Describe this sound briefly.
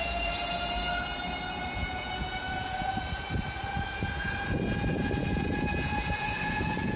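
ES2G Lastochka (Siemens Desiro RUS) electric train pulling away: its electric traction drive gives a whine of several tones climbing together as it picks up speed.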